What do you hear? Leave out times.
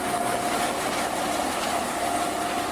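Diesel shunting locomotive running as it hauls a train of coaches away.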